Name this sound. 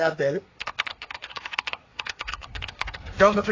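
computer keyboard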